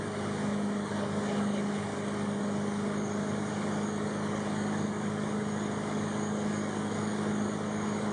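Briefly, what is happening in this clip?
A ski tow boat's engine running steadily at towing speed, a constant low drone, over the steady rush of water and spray.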